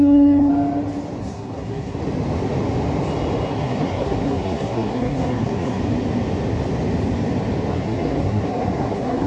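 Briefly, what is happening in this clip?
Old EMU electric local train.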